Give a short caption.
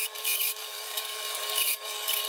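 Drill press cutting holes in sheet steel.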